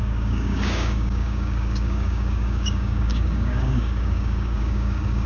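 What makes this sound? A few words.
motor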